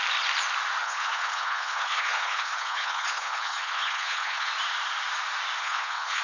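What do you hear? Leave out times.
Woodland ambience.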